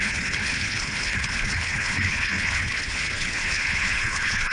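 Skis sliding over fresh snow with a steady hiss, mixed with a low wind rumble on the GoPro's microphone as the skier descends.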